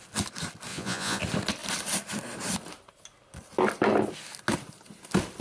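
A cardboard box being handled: rubbing and scraping for a couple of seconds, then a few separate knocks near the end.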